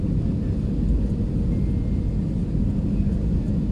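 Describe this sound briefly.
Airbus A320-216 cabin noise during the descent to landing: the steady drone of its CFM56 engines and the rush of air over the fuselage, with a constant low hum underneath.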